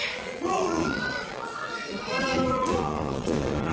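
A wrestler's body landing on the wrestling ring's canvas: one heavy thud near the end, among the chatter and shouts of a crowd that includes children.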